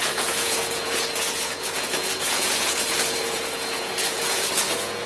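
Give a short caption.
Upright vacuum cleaner running with a steady motor whine while its brushroll sucks up shredded cardboard pieces from carpet. The pieces crunch and rattle up the nozzle in many sharp clicks.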